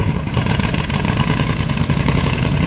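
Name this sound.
truck engine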